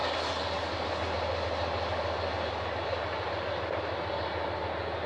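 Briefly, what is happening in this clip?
Amtrak GE B32-8WH diesel locomotive sounding its horn for a grade crossing: two long blasts.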